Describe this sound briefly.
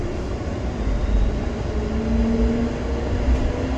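Tram cabin interior while running: a steady low rumble of wheels on rail, with an electric traction-motor whine that holds one pitch.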